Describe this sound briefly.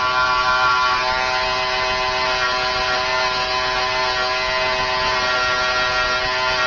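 Corded electric hair trimmer running with a steady buzz while it cuts a line design into short hair, its tone shifting a little as the blade moves.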